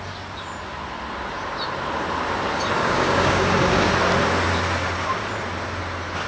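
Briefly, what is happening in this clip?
Street traffic noise with a motor vehicle passing by.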